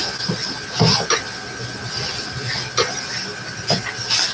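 A short scrape right at the start, then scattered light taps and clicks of painting tools being handled at the easel.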